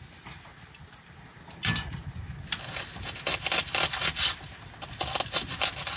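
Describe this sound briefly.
Knife cutting vegetables on a wooden chopping board.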